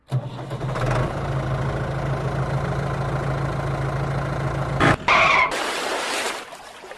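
A motor vehicle engine running steadily. It comes in abruptly after a moment of dead silence. About five and a half seconds in there is a short, louder sound with a couple of tones, then a rushing noise that fades away.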